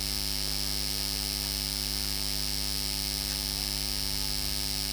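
Steady electrical mains hum, an unchanging low drone with a stack of evenly spaced overtones.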